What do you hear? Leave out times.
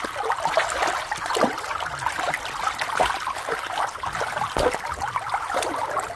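Hands splashing and sloshing in a shallow stream's running water, feeling around and under the rocks for fish.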